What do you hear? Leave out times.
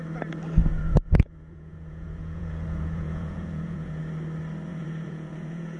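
Outboard motor of an inflatable rubber boat running at a steady speed, a constant low hum.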